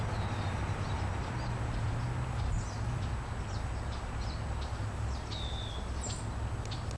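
Songbirds calling: scattered short, high chips and two brief falling whistled notes, over a steady low rumble. The sound cuts off abruptly just before the end.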